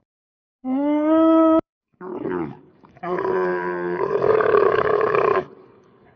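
Alpaca humming: a short steady-pitched call at the start and another about half a second in. Then a camel's rough, gurgling bellow, with a brief grumble before it, a long loud call of about two and a half seconds, and a short one near the end.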